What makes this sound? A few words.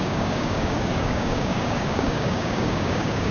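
water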